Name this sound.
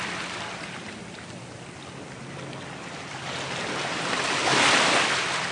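waves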